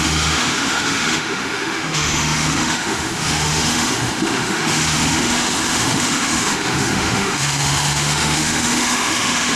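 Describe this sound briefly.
Mahindra tractor diesel engines working hard under load as one tractor tows a stuck tractor out by chain.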